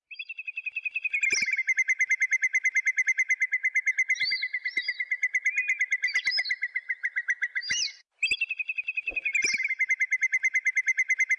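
Recorded lure call of a curlew (gajahan): a loud, fast rippling trill with short higher whistled notes over it. It breaks off briefly about seven and a half seconds in and starts again.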